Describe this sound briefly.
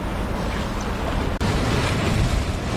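Wind buffeting the microphone on a moving harbour tour boat, over a steady rush of water.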